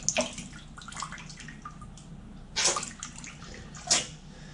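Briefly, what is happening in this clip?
Warm water squirted into an ear and splashing into a bathroom sink during ear irrigation, in several short bursts.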